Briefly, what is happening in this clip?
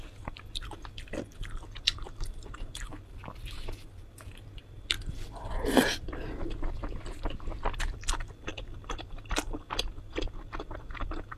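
Close-miked eating: a person biting and chewing food, a steady run of short wet mouth clicks and smacks.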